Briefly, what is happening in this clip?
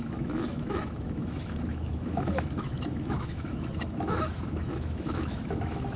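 A pedal-drive fishing kayak under way on calm water: a steady low hum from the drive and hull, with many small clicks and knocks.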